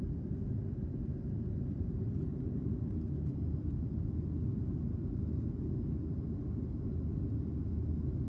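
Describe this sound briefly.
Jet airliner cabin noise during the takeoff run and climb-out: a loud, steady low rumble of the engines and runway.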